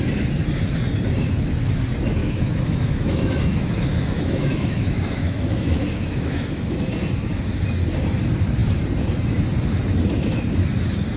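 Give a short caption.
Freight train cars rolling past, a steady rumble of steel wheels on rail with clickety-clack over the rail joints.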